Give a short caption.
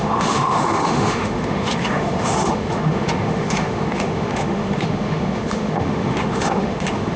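A person slurping instant cup noodles off a fork and chewing, in several short slurps between quieter chewing.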